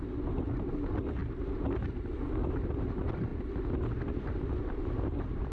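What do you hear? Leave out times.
Wind buffeting the microphone of a camera carried on a bicycle in a criterium race: a loud, steady rush that holds unbroken.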